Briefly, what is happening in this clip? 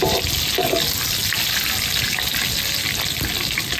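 Hot oil sizzling steadily in a blackened wok over a wood fire, with a metal ladle stirring in it in a few short spells.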